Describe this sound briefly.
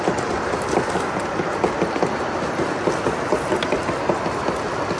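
Axial SCX6 1/6-scale RC rock crawler working its way up rock, its tyres and drivetrain scraping and clicking.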